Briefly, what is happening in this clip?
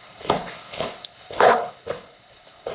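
Kitchen knife stabbed over and over into a large raw beef sirloin joint to pierce holes for marinade.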